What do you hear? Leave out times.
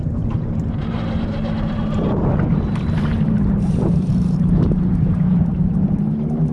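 Boat motor running steadily.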